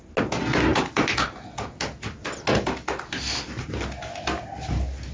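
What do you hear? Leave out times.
A round of bread dough slapped back and forth between the palms to flatten it.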